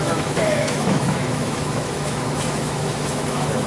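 Indistinct talking over a steady low hum of room noise in a large hall, with no drumming or fifing.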